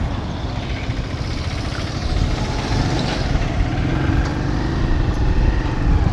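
Small motorcycle's engine running under way, heard from the pillion seat, with wind rushing on the microphone and road traffic, including a passing lorry.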